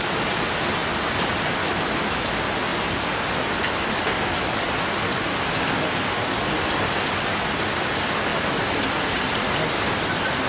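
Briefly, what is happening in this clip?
Heavy rain falling steadily: a dense even hiss, with many small sharp drop ticks close by.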